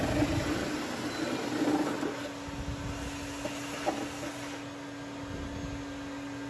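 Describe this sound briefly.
Shop vacuum running steadily at the drilling spot, with a cordless drill boring through the fiberglass kart seat.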